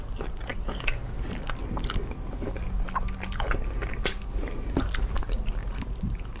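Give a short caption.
Close-miked eating of a braised rabbit head: chewing and sucking meat off small bones, with many short sharp clicks and smacks.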